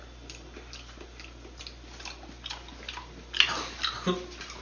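Wet mouth clicks and lip smacks of someone tasting a sip of half-and-half, faint at first and louder and closer together near the end.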